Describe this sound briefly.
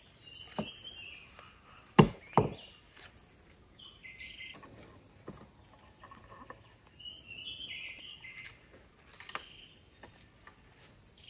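Birds singing in short repeated phrases.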